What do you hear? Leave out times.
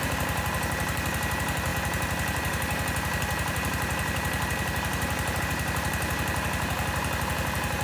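Mobile rice huller and its engine running steadily while milling rice, a fast even pulse under a steady high whine.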